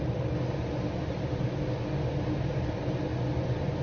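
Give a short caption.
Kitchen fan running with a steady low hum and a few faint steady tones above it.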